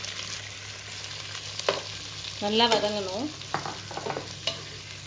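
Freshly added chopped tomatoes sizzling in hot oil in a pot, with a spatula stirring and scraping through them and a single knock about one and a half seconds in.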